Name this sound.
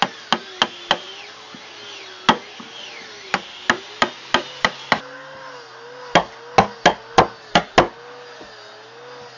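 hammer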